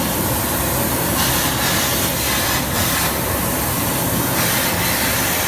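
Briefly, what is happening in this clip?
CNC plasma torch cutting 8 mm mild steel at 130 amps with oxygen and air.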